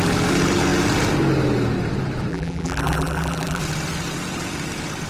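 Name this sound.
car engine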